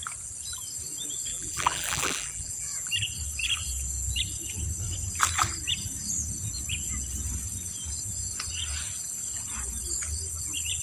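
Steady, high-pitched insect chorus, with scattered short bird chirps and a low rumble underneath; two brief knocks stand out about one and a half and five seconds in.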